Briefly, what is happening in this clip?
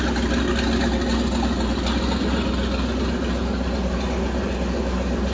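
Big-block V8 inboard boat engine idling steadily, low and even, with no revving.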